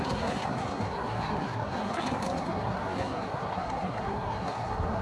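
Steady wind over the lake with choppy water lapping and splashing at the stony shore.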